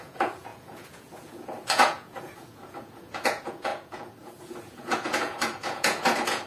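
Light clicks and knocks of a homemade knob, an M6 long nut set in hot glue inside a plastic bottle cap, being fitted and screwed onto its bolt: a few separate clicks, then a quick run of clicking over the last two seconds.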